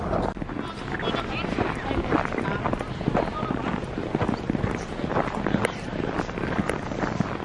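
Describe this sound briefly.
Footsteps crunching on snow as someone walks, with people's voices in the background.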